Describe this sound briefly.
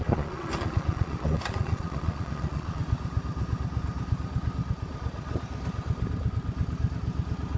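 2005 Suzuki Boulevard C50's 805 cc V-twin engine running under way with heavy wind rush over the handlebar-mounted phone's microphone.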